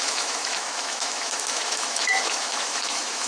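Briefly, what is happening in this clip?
Fry bread dough deep-frying in a pan of hot oil: a steady sizzle of many small pops and spits.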